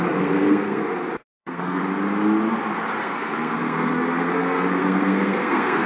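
Car engine accelerating, its pitch rising in several sweeps over a steady hum, with a brief cut to silence about a second in.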